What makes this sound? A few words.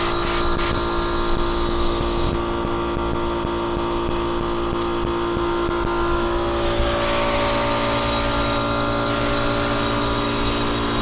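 spray gun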